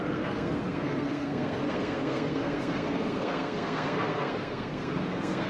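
Airbus A350 XWB's twin Rolls-Royce Trent XWB turbofan engines running loud and steady as the airliner passes overhead, a dense jet roar with faint steady tones in it.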